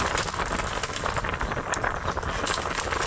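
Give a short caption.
Crackling and sizzling of cooking over a fire: a steady hiss full of many small sharp pops.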